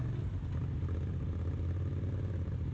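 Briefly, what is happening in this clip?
Polaris RZR side-by-side engines on a rock-crawl climb: a steady idle close by, with the engine revving up and down several times as the machine ahead works its way over the rocks.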